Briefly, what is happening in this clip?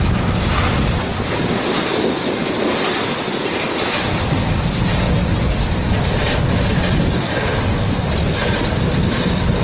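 Freight train of covered hopper cars rolling past, steel wheels clattering over the rail joints in a running clickety-clack.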